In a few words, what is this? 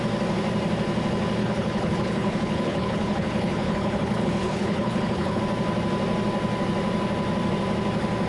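lathe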